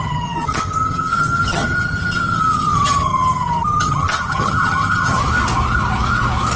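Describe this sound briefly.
Emergency vehicle siren wailing slowly up and down.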